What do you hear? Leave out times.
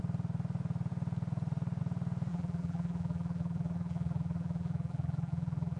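Suzuki King Quad 300 ATV's single-cylinder four-stroke engine running steadily at an even, unchanging pitch.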